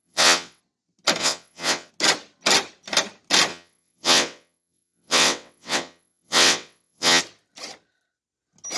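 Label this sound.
aerosol spray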